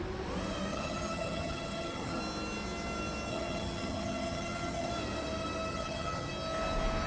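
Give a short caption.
Jungheinrich EFG 540k electric forklift's hydraulic pump motor whining steadily as the mast raises the forks, its pitch shifting a few times.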